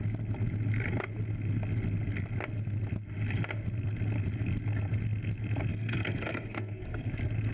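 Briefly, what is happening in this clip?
Road bike climbing a dirt road, heard from a camera mounted on the bike: a steady low hum and rolling noise from tyres and frame vibration, with a few sharp knocks and rattles from bumps in the road.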